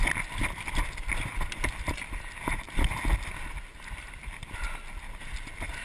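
Mountain bike rolling fast over a dirt singletrack: tyre noise on the trail with a constant rattle of clicks from the bike, and two sharp knocks as it hits bumps, one about two thirds of half a second in and a louder one about two and a half seconds in.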